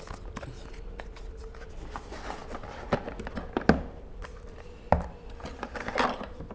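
A small cardboard box being opened by hand: its inner tray slid out and a power adapter lifted from it, with irregular scrapes, rustles and light knocks. A faint steady hum sits underneath.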